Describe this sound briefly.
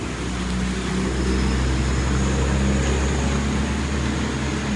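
Heavy rain pouring onto wet streets and pavement, a steady hiss of falling water, across three short clips that cut abruptly from one to the next. The first clip also carries a low steady hum, and a few short low thumps stand out in the later clips.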